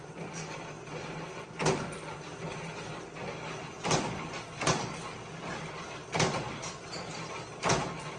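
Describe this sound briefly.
Flywheel-driven mechanical power press running with a steady drone.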